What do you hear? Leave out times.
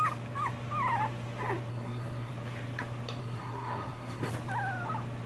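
Puppies play-fighting, one giving a quick run of short, high whimpers and yips.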